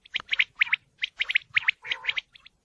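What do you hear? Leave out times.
Common quail calling.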